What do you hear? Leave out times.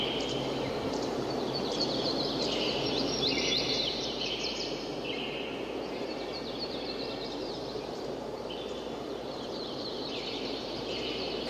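Steady rush of flowing river water with birds chirping over it.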